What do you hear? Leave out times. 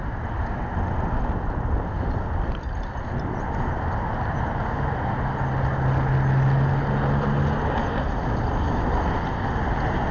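Car on the move: steady loud road and engine noise, with a low engine hum that shifts pitch a few times.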